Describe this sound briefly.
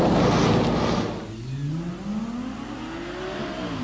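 BMW M5 V10 through an Eisenmann race exhaust, rumbling at idle.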